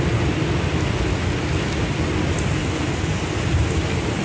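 Rain falling steadily on wet pavement and puddles, with a continuous low rumble underneath.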